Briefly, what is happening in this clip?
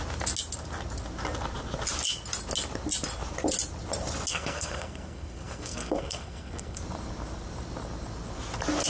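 Light, scattered clinks of stacked bangles on the wrists as hands stitch a button on by needle and thread, mixed with soft rubbing of thread and cloth.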